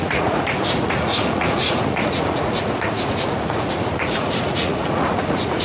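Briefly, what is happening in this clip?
Chalk writing on a chalkboard: faint, irregular taps and scratches of the chalk strokes.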